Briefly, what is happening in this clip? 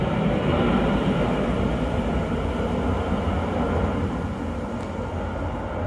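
Boeing C-17 Globemaster III's four turbofan engines passing overhead and moving away: a steady jet rumble whose high hiss fades as it grows gradually quieter.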